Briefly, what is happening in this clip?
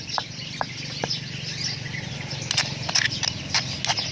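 Wooden pestle pounding rice in a stone mortar.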